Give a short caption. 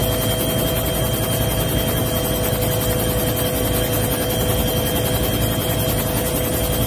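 Helicopter rotor and engine noise, steady throughout, with a fast, even beat and a few constant whining tones.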